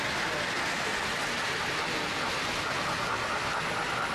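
O-gauge model trains running on three-rail track: a steady rushing hiss of wheels and motors. A light, rapid ticking joins in about three seconds in.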